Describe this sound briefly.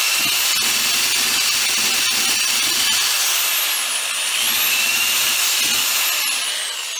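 Corded electric drill spinning a brass wire wheel brush against the plastic spokes and hub of an old steering wheel, scuffing the cracked areas clean to prepare them for epoxy.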